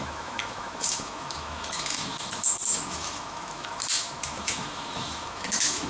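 Small plastic crackles and clicks as the seal and cap of a plastic hot-sauce bottle are picked at and peeled off by hand. They come in short scattered bursts, the loudest cluster near the end.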